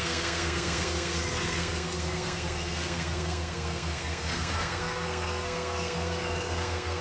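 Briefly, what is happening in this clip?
ASV RT-120 Forestry tracked skid steer running its forestry mulcher: a steady diesel engine drone under a high, held whine from the spinning mulcher head and hydraulics, which wavers a little now and then.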